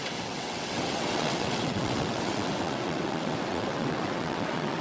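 Ocean surf breaking on a sandy beach: a steady rush of white water, swelling a little about a second or two in.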